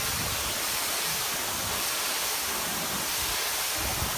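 Pressure washer jet spraying water against a boat hull: a steady, loud hiss of spray.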